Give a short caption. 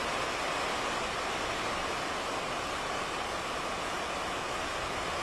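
Hurricane wind blowing steadily through palm trees and over open water: a constant rushing noise with a low, uneven rumble underneath.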